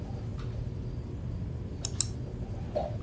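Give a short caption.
Computer mouse clicking.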